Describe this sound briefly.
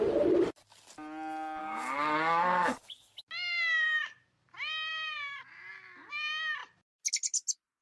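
A run of different animal sounds cut one after another.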